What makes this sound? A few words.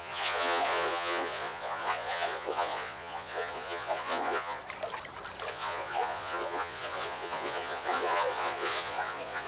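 lapping water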